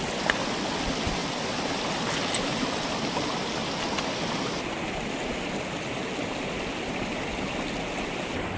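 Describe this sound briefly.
Steady rush of rain runoff flowing across a washed-out gravel road, mixed with falling rain.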